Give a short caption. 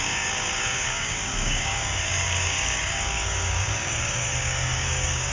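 Electric horse clippers buzzing steadily as they trim the mane hair of a horse's bridle path.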